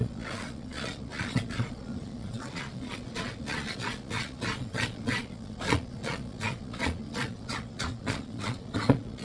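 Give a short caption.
Dough whisk stirring a thick, wet no-knead bread dough in a plastic mixing bowl.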